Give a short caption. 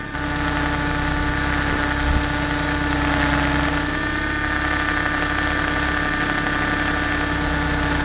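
RC model helicopter in flight, heard from a camera mounted on the model itself: a steady motor and gear whine over the rotor's low rumble, swelling briefly a few times.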